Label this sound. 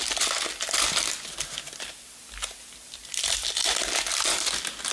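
card pack wrapper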